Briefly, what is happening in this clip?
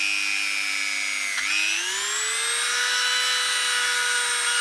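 Small handheld rotary tool running with a grinding bit against a wooden locket piece, a steady high motor whine.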